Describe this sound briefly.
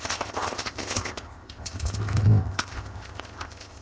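Retail packaging being cut open with a knife and torn apart by hand: crinkling, tearing, scraping and sharp clicks.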